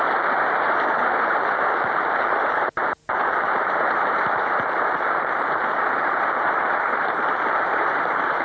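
Audience applauding steadily. The sound cuts out for a moment about two and a half seconds in.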